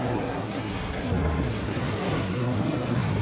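Underwater depth-charge explosion: a continuous low rumble with rushing water and spray from the plume, swelling again about one and a half seconds in.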